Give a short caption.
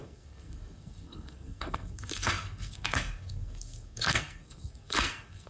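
Hands squeezing and kneading soft clay and slime.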